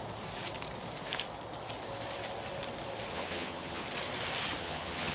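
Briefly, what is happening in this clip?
Dead branches rustling and scraping through leafy undergrowth as they are pulled free and dragged.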